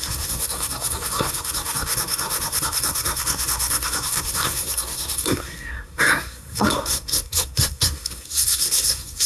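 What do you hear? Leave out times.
A non-woven abrasive pad rubbing over a freshly stained wooden chair piece, burnishing the stain off its high points.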